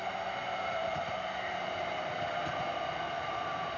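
Running sound of a JR East E231 series electric train with a Hitachi two-level IGBT VVVF inverter: the traction motor and inverter whine glides slowly down in pitch over steady rolling noise, with a couple of rail-joint clicks.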